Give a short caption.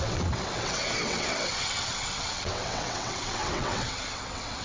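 Haro Thread Slope hardtail being ridden over dirt jumps: a steady rushing noise of tyres rolling on dirt, with scattered clicks and knocks.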